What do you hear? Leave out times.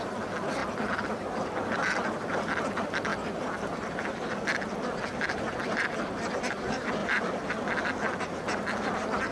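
A large flock of hundreds of domestic ducks on a pond, quacking continuously, with many calls overlapping.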